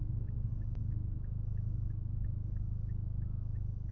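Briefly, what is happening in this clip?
Mazdaspeed 3's turbocharged four-cylinder idling at a standstill, a steady low hum heard from inside the cabin.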